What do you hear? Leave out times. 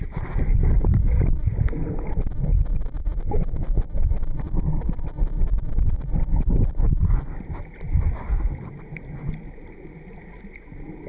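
Underwater sound picked up by a submerged camera.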